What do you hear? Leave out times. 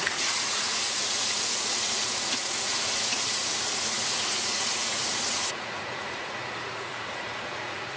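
Flour-coated round scad deep-frying in a pot of hot oil, a steady sizzle over a steady hum.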